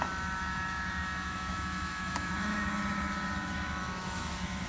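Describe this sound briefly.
Small DC electric motors of a model drilling rig running: a steady low hum with a thin, steady high whine, and a couple of sharp clicks.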